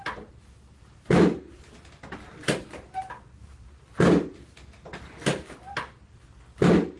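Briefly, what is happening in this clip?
Chiropractic drop table.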